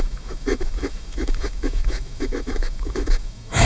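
Writing on paper: a run of short scratching strokes that stops shortly before the end.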